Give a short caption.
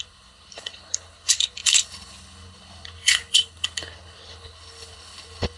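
Light metal clicks and ticks from a nut driver's steel shaft being turned and worked out of its threaded amber plastic handle.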